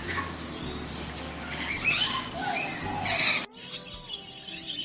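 Macaws squawking in harsh, repeated calls, which cut off abruptly about three and a half seconds in; quieter held and gliding tones follow.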